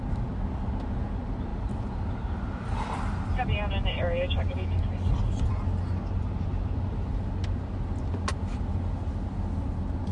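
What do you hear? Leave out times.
Car engine and road noise heard from inside a moving patrol car.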